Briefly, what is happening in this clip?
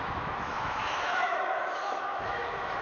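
Ice hockey play heard from a skating referee: continuous skate-on-ice noise, scattered sharp knocks of sticks and puck, and distant players' calls echoing in the rink.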